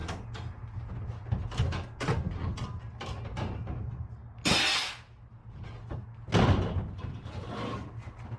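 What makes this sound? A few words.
angle grinder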